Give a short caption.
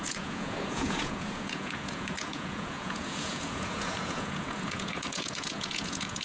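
Crinkling and crackling of something being handled, in irregular bursts.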